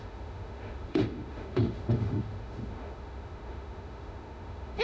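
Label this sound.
knock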